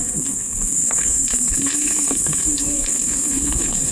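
Steady high-pitched chorus of insects, louder from about a second in, with scattered light clicks and knocks.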